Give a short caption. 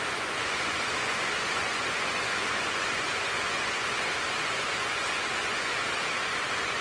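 Heavy rain pouring down.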